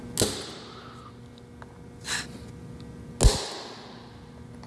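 Two sharp metallic strikes of a steel center punch marking an aluminum plate, about three seconds apart, each ringing briefly; the second is the louder.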